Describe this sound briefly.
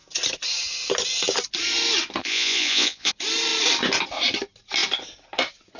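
Cordless drill/driver boring into and driving screws into plywood.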